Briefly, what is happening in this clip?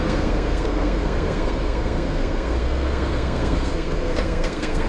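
Double-decker bus running, heard from the upper deck: a steady low rumble of engine and road noise.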